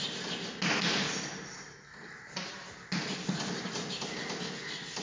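Chalk writing on a blackboard: sharp taps as the chalk strikes the board, twice about a second in and again about three seconds in, with the scratchy ticking of chalk strokes between.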